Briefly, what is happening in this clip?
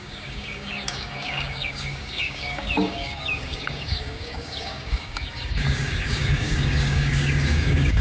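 Birds chirping, many short calls in quick succession.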